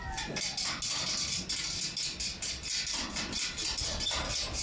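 Light metallic clicks and taps of stainless steel cage parts being handled by hand as a brace bar is fitted and locked into a side panel, a quick irregular run of ticks.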